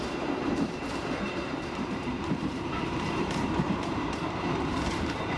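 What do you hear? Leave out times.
Passenger coach of a 2016 INKA executive trainset running at speed, heard from inside the cabin: a steady rumble of wheels on rail, with occasional clicks over rail joints and a faint steady high tone.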